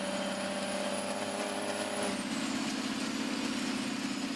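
After a brief dropout at the start, a truck engine runs steadily under way, heard from inside the cab, getting a little louder about halfway through.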